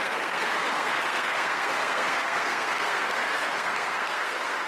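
Audience applauding: dense, steady clapping that begins to fade out near the end.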